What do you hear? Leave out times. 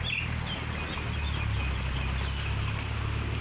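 Small birds chirping on and off.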